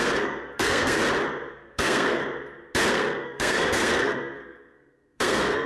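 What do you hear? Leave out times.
Strings of pistol shots fired in rapid succession during an IPSC stage, each shot ringing out in the enclosed indoor range.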